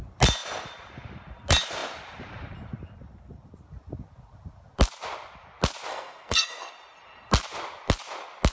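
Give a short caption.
Handgun shots fired while moving, about fourteen in all: four slow, spaced shots.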